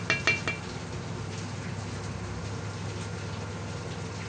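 Pot of red lentils and chicken coming to the boil, a steady bubbling. In the first second come about four quick, ringing metal clinks of a utensil against the aluminium pot.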